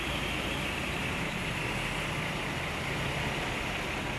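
A large diesel coach bus engine running close by: a steady, even engine noise with a low hum, without breaks or sudden events.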